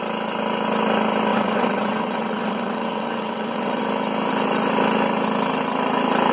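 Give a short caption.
Scroll saw running steadily.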